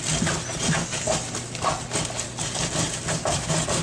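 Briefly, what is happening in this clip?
Wooden spoon stirring and mashing a stiff cornmeal-and-flour bait dough in a plastic tub: irregular scraping, squelching and knocking of the spoon against the tub.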